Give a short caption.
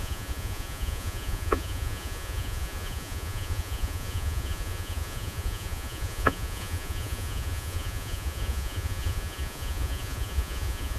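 A steady low rumble under an insect chirping faintly in an even, rapid pulse. Four or five sharp single clicks stand out over it.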